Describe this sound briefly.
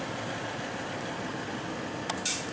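A vehicle's engine running steadily.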